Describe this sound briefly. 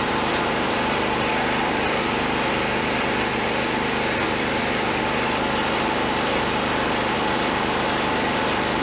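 Westinghouse WHXC8500E-PRO petrol generator running under load, powering a 2.4 kW (3 HP) single-phase Airmac piston air compressor that has restarted against tank pressure and is pumping steadily; the generator copes without faltering.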